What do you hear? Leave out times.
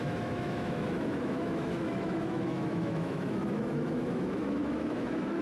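A field of racing motorcycles on the starting grid, many engines running at once, their overlapping tones rising and falling as the riders rev and pull away.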